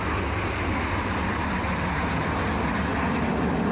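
Jet noise from the Frecce Tricolori formation of Aermacchi MB-339 jet trainers flying past overhead: a steady rushing roar from their turbojet engines.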